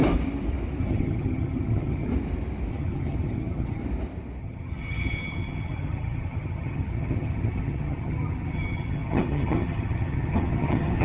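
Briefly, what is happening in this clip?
Train running through a station: the wheels click rapidly over rail joints and points, with a steady high wheel squeal and a low rumble.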